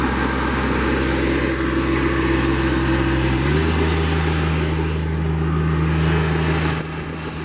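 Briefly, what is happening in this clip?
Toro Reelmaster 5200-D's small diesel engine running at idle.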